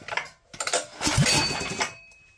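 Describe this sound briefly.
Hands working the controls on a Predator 212 cc small engine that is not running: irregular clicks and knocks of metal parts.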